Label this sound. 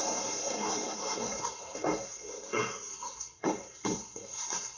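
cooking pot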